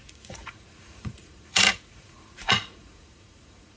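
Small plastic jar of craft paste being handled and its screw lid opened: scattered light clicks, then two sharp plastic clacks about a second apart near the middle. The lid has a few bits of dried paste on it.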